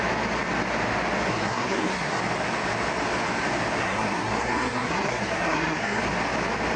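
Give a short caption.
Corn flakes production line machinery running: a loud, steady mechanical din with a low hum underneath, from the rotating drum, motors and mesh conveyors.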